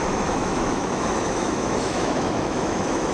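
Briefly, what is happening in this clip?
New York City Subway R62A shuttle train pulling into an underground station and running along the platform, its wheels and motors rumbling steadily.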